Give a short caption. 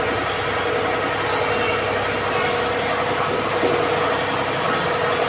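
Steady background hum of room noise.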